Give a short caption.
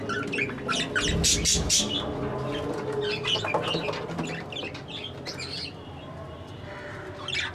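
Budgerigars chirping and chattering in short high calls throughout.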